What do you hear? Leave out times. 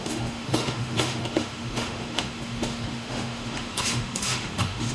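Close-up chewing of crisp raw green fruit: irregular crunches and wet mouth clicks, with a steady low hum underneath.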